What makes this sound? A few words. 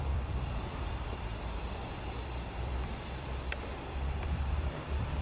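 electric locomotive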